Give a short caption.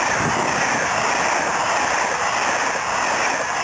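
SNCF BB 26000 electric locomotive with Téoz passenger coaches passing close at speed.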